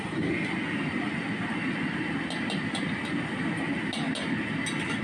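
Minced garlic deep-frying in a wok of hot oil, sizzling steadily over a constant low roar from the wok range, with a handful of sharp clicks in the second half.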